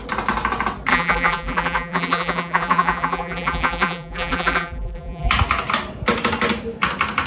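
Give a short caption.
Typing on a Melgeek Mojo 60 mechanical keyboard with Gateron brown switches.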